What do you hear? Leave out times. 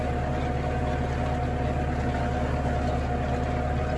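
Massey Ferguson tractor engine running steadily while pulling a hay tedder through the field.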